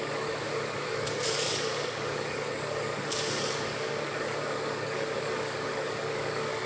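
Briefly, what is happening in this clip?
Şahinler IMAT BC18 clay vacuum press (de-airing pug mill) running and extruding, with a steady mechanical hum.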